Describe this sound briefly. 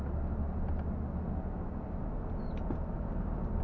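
Inside the cab of a Scania K124 360 bus: its 12-litre straight-six diesel running under way at highway speed, a steady low engine drone with tyre and road noise.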